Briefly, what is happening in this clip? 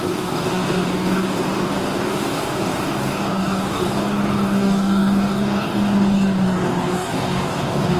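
Claas Jaguar forage harvester running under load, chopping grass and blowing it out of its spout into a trailer, with the tractor working alongside. A loud, steady drone with a strong hum that dips slightly in pitch a few times.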